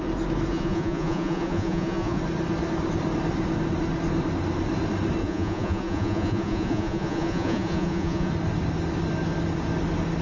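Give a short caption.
Blackpool twin-car tram set 675+685 running on its rails, heard from inside the car: a steady electric motor hum over wheel-on-rail noise.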